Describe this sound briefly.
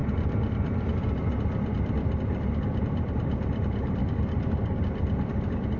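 The Caterpillar C13 diesel engine of a 2007 MCI D4500CL coach running at a steady, unchanging pitch and level, heard from inside the bus.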